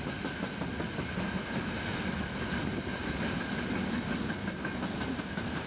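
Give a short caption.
Freight train of open gondola wagons rolling steadily past close by: wheels rumbling and clattering over the rail joints, with a thin steady high ring above the rumble.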